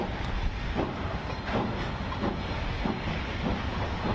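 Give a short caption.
Soo Line 1003, a 2-8-2 Mikado steam locomotive, running with its train: a steady rhythm of regular beats over continuous heavy train and rail noise.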